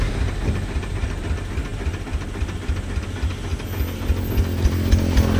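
An engine running steadily with a low, quickly pulsing rumble, under a steady hiss of wind or road noise.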